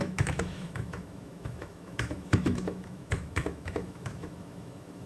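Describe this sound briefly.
Mechanical keyboard typing.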